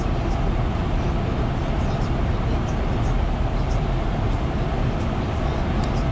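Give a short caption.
Steady road noise inside a car cruising at highway speed: tyre and engine rumble, heaviest in the low end, with a few faint clicks.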